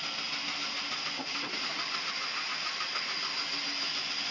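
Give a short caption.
Sawmill saws running and ripping wooden planks into slats: a steady machine hiss and whine.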